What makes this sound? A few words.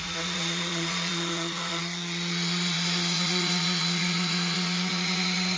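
orbital sander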